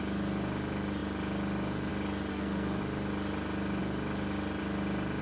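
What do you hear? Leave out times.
Small airbrush compressor running with a steady hum, while the airbrush sprays aluminium paint with a hiss.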